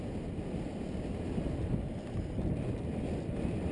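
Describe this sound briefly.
Rough rattling rumble of wheels rolling fast down a steep cobblestone road.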